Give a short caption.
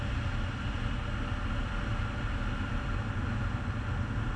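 Air Tractor 502XP crop duster's Pratt & Whitney PT6A turboprop engine and propeller running steadily at flying power, heard inside the cockpit as a loud, even drone with rushing air and a steady high turbine whine.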